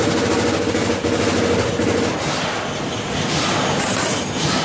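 Factory machinery running with a fast, steady, rattling pulse. A short hiss or metallic clash comes about four seconds in.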